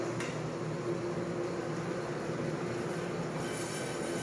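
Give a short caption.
Butcher's meat band saw running with a steady hum while its blade cuts through a goat leg.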